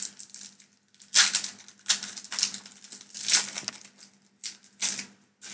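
Foil Pokémon booster pack being torn open and crinkled by hand, heard as a series of short rustling bursts, the loudest about a second in.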